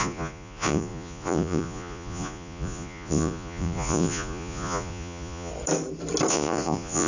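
Irregular clicks, taps and scrapes of a hand screwdriver driving small screws into a gun, with a couple of louder knocks about 4 and 6 seconds in.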